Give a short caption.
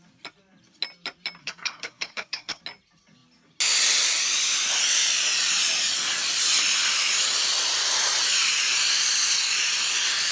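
A run of light metallic clicks.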